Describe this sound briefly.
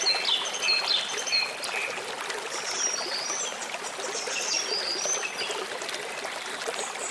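Steady trickle of running water, with birds chirping in quick runs of short high notes on and off.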